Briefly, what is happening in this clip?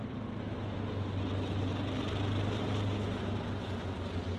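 Norfolk Southern EMD GP38-2 diesel locomotives passing, their engines running with a steady drone.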